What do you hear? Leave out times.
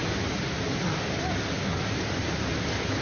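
Steady rushing of stream water flowing over rocks, even and unbroken throughout.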